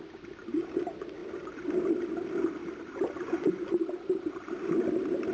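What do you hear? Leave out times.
Muffled underwater water noise picked up by a submerged camera while snorkeling: a low, wavering gurgle of moving water that swells and fades and changes abruptly several times.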